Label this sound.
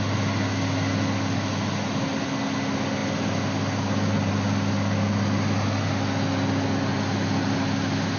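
fire truck engine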